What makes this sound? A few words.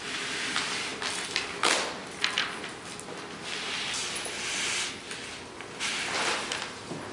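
paper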